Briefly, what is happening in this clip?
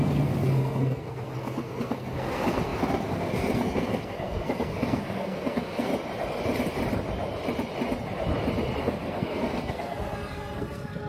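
A KAI CC 206 diesel-electric locomotive hauling a passenger train passes at speed with a deep engine hum and rumble.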